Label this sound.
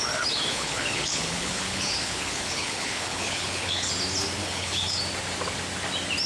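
ladder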